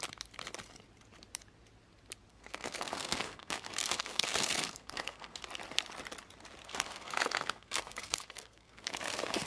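Clear plastic bags around squishy toys crinkling as a hand rummages through a box of them, in uneven bursts with a quieter stretch about one and a half seconds in.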